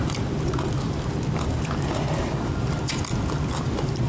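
A person chewing and biting food close to the microphone, with a few light clicks.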